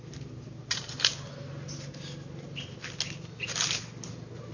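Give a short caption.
Scattered crunching and rustling noises.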